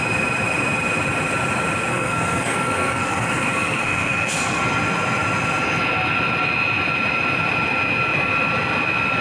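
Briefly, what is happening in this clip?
Thyssenkrupp KB 1750 batch sugar centrifugal running, its basket and spindle spinning with a loud, steady whir and a constant high whine. A few brief hisses break in.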